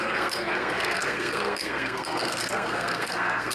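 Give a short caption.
Poker chips clicking steadily as a player handles a stack at the table, under a low murmur of voices.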